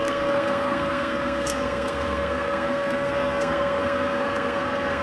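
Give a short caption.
Wire feed motor of a MIG-MAG 200G-SP welder running steadily with a constant whine, pushing gasless flux-core wire up through the torch cable toward the tip.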